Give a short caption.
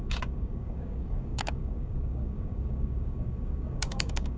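A few faint laptop key clicks.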